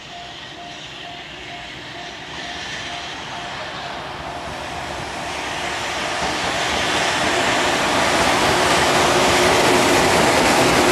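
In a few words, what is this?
freight train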